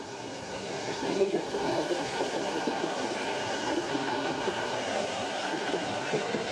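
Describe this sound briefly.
JR East E233 series electric commuter train approaching and passing, with a rumble and clatter from the wheels and a whine falling in pitch.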